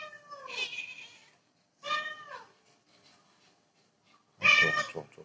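Domestic cat meowing three times, each call falling in pitch; the third, about four and a half seconds in, is the loudest.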